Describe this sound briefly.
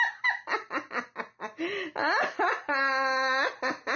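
A woman laughing heartily in rapid ha-ha bursts.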